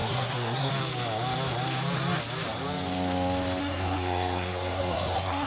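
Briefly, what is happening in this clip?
Small petrol engine of yard equipment running.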